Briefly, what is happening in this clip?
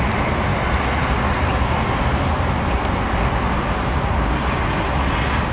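Steady outdoor city background noise: an even, unbroken hum from the surrounding urban area, with no distinct events.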